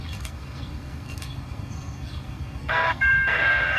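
Horn of an approaching Amtrak P42DC diesel locomotive sounding a steady chord of several notes, starting about three seconds in. Before it, faint bird chirps over a low steady rumble.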